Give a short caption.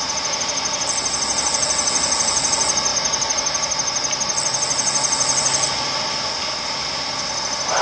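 Night insects calling: a steady high trill.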